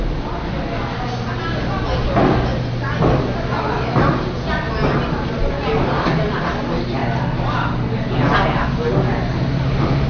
小康市場, Nantun Dist., Taichung City - walking in the market
walking in the market, traffic sound, Public retail market, Binaural recordings, Sony PCM D100+ Soundman OKM II